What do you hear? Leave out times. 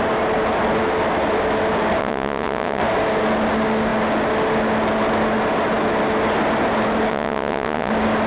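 Automatic box freezing machine running: a steady mechanical noise of fans and motors with a constant low hum.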